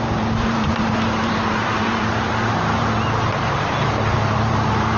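Steam locomotive and its train running at a distance: a steady low hum with a few isolated sharp clicks.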